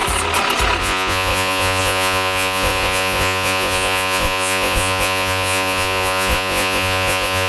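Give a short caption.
Hydraulic drilling rig's engine and hydraulic drive running steadily, with a steady whine over a low rumble, while the rig lifts the drill string and a core sample out of the ground.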